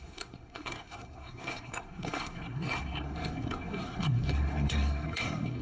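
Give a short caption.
Close-miked chewing and biting of food, small wet clicks throughout.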